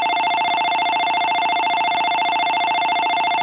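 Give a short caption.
Electric bell of the kind used as a railway station departure bell, ringing continuously as a fast, even metallic trill at one steady pitch. It starts and cuts off abruptly.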